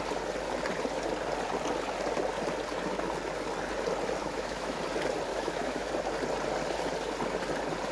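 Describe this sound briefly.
Water swirling and rushing steadily in a whirlpool, with a few faint light clicks.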